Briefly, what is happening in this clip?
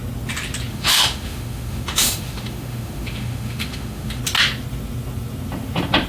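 A few light clicks and knocks of tools and parts handled at a car door.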